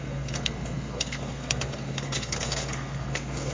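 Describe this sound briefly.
Plastic instant-ramen packets and a seasoning sachet crinkling and rustling as they are cut and torn open and handled, with scattered small clicks and a few longer rustling bursts. A steady low hum runs underneath.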